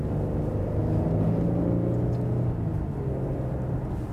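Maserati Quattroporte's V6 engine pulling the car under acceleration, heard from inside the cabin. Its note drops a step about a second in as the automatic gearbox shifts up.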